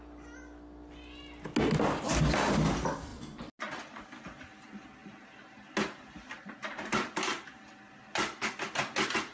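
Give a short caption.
A multifunction printer running and feeding paper.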